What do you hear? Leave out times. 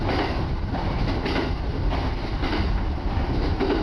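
Echigo Line local train running, heard from inside the passenger car: a steady rumble of wheels and running gear, with regular clicks of the wheels over rail joints.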